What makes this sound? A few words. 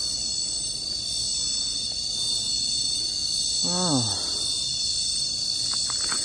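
insects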